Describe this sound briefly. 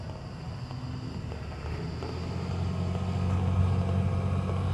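Cummins ISB 5.9-litre diesel engine of a Thomas MVP EF school bus pulling the bus along, heard from inside the cabin.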